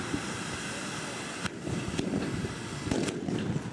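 Hand-held bamboo tube fireworks (tezutsu hanabi) spewing fire with a steady, loud rushing hiss, broken by a few sharp cracks between about one and a half and three seconds in.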